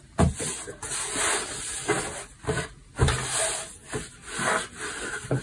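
Fabric pieces rustling and sliding on a sewing table as they are handled and smoothed, in a series of soft brushing sounds with a couple of light taps.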